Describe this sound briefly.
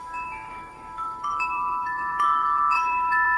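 Wind-chime-like ringing: several clear, high tones held and overlapping.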